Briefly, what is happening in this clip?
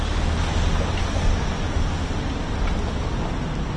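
Steady low rumble of road traffic with wind buffeting the microphone.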